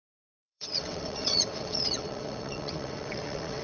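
A few short, high-pitched squeaks from a small animal, each falling in pitch, the loudest two about a second and a half and two seconds in, over a steady low hum that starts just under a second in.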